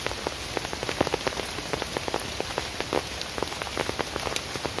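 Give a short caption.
Heavy rain falling steadily on a tarp shelter overhead, a dense scatter of individual drops ticking through the even hiss.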